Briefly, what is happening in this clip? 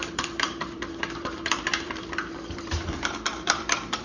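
Rapid, irregular light clicks and ticks throughout.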